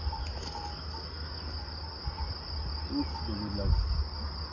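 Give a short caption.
Insects trilling: a steady high-pitched buzz held on one pitch, over a low, uneven rumble.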